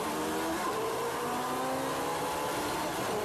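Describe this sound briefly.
City bus's engine and drivetrain accelerating, heard from inside the cabin near the front: a whine that climbs in pitch and drops back at gear changes, over road noise.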